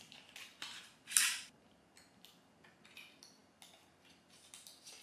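Cardboard and paper packaging of a wooden toothbrush being handled and opened: a string of short rustles and crinkles, the loudest a sharp one about one and a half seconds in.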